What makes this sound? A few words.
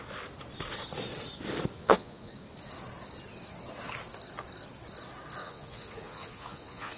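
insects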